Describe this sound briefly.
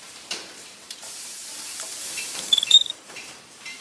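Automatic clear book (display book) production line running through its cycle.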